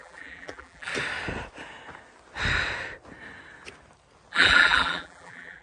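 A climber's heavy, labored breathing near the summit of a 5,671 m volcano: three deep breaths about a second and a half apart, the last the loudest. It is the gasping of hard exertion in thin, high-altitude air.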